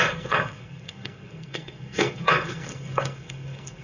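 Kitchen knife cutting through the roasted skin of a whole stuffed duck: about five short, sharp strokes, two right at the start and three more in the second half.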